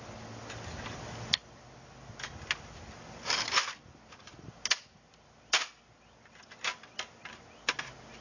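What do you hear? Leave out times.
An HP inkjet printer being pried apart by hand: irregular clicks, snaps and rattles of its plastic and sheet-metal parts, with a few sharper cracks.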